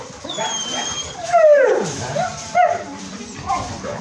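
Kennelled dogs whining and yelping: a thin high whine, then a loud yelp that falls steeply in pitch, followed by a few shorter yips.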